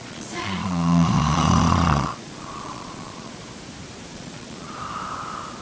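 Elderly woman snoring in her sleep: one loud snore that wavers in pitch, lasting under two seconds and cutting off suddenly, then two softer breathy snores.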